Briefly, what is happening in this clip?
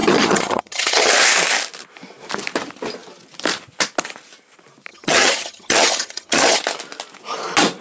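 Plastic marble run pieces being handled and fitted together, clattering and clicking in irregular bursts with short pauses between them.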